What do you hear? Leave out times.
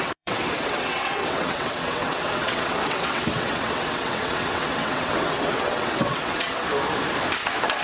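Crisp, freshly baked matzahs crackling and clattering as they are handled in a wire basket, over a loud steady noise.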